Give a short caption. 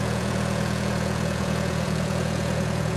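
Trailer-mounted, olive-drab enclosed engine generator set running steadily at constant speed: a steady low hum of a few even tones under a noisy mechanical clatter.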